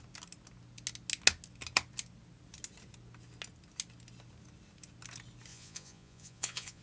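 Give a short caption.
Irregular clicks, taps and a few sharper snaps of plastic and metal parts on a Metal Composite Zeta Plus action figure being moved and locked into place as it is reconfigured by hand, over a faint steady low hum.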